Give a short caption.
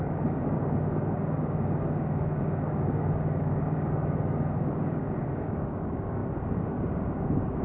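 Yamaha Venture touring motorcycle's engine running steadily at cruising speed through its stock mufflers, mixed with wind and road noise.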